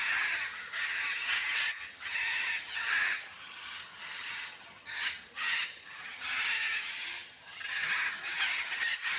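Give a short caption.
Several macaws squawking loudly.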